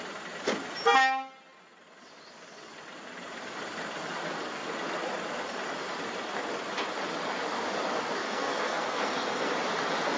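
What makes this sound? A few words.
truck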